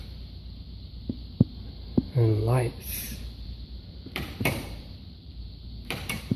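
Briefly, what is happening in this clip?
Footsteps on a hard tiled floor in a large empty room.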